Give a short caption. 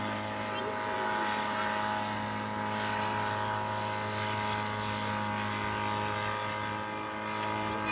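Gyrocopter's engine and propeller droning steadily in flight, the sound swelling and easing slightly.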